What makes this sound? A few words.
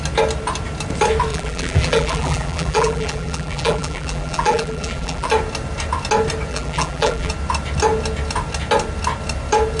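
clock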